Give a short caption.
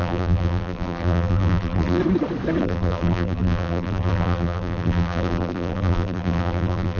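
Wind buffeting the microphone and water rushing and splashing along the hull of a Scruffie 16 wooden sailing dinghy under way, steady with gusts.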